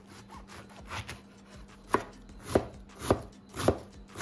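Chef's knife cutting batavia lettuce on a bamboo cutting board: a few soft slicing strokes, then about two seconds in, five sharp chops of the blade hitting the board, a little over half a second apart.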